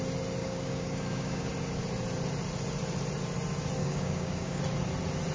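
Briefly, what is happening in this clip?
Hyundai HX220 tracked excavator's diesel engine running steadily while its hydraulics move the boom and arm and swing the upper structure.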